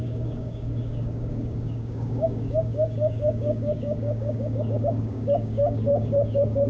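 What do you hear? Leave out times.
Caged decoy alimukon dove calling.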